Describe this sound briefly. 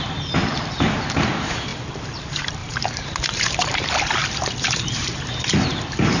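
Hands and bare feet squelching and sloshing in wet mud and shallow muddy water, with irregular splashes and smacks while digging for catfish by hand.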